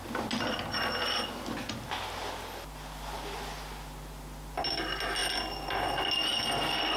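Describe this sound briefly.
Metallic clicks, scrapes and rattles as a steel shaft is handled and fitted into a three-jaw chuck, the chuck body turned by hand to close its jaws. The densest clattering.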